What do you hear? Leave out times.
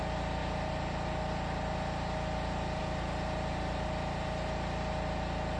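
Portable bandsaw mill's engine running steadily under load as the band blade cuts along a white oak log, with a steady high hum over the engine's low drone.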